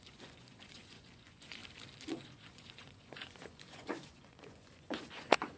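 Goats eating feed pellets from a hand: faint, scattered crunching and crinkling, with a sharper click near the end.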